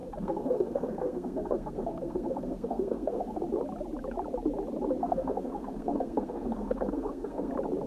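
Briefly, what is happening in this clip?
Continuous underwater ambience: a steady, muffled bubbling and gurgling of water.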